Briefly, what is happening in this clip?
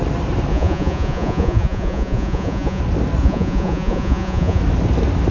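A passenger bus's diesel engine running with road and cab rattle noise, heard from inside the driver's cab while driving.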